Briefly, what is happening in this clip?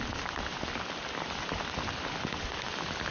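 Rain falling steadily on the river surface, a constant hiss of drops.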